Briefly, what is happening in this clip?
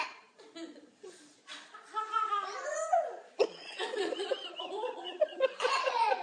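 A toddler and adults laughing in repeated bursts.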